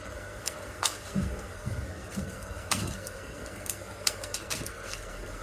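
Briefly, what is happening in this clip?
Irregular light clicks and rustles of whole dried spices and dried red chillies being dropped and handled in an empty non-stick pan.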